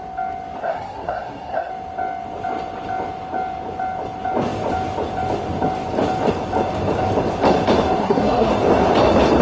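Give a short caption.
Level-crossing warning bell ringing in quick, even repeats while a narrow-gauge Asunarou Railway electric train runs past over the rails.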